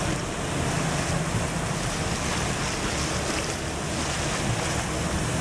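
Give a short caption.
Rough sea water washing and splashing over the deck of an Atlantis tourist submarine as it submerges, with steady heavy wind rumble on the microphone.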